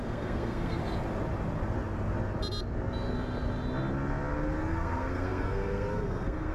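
Yamaha R15 V3's single-cylinder engine accelerating under the rider, over wind rush. The pitch climbs for a few seconds, then drops at an upshift about two-thirds of the way through and holds steady.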